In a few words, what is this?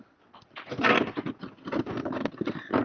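cordless drill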